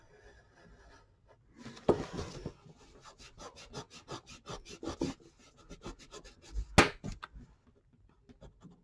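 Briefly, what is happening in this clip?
Pencil scratching on paper as lines are drawn.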